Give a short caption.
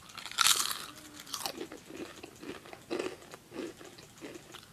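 A person biting and chewing a crisp apple right at the microphone.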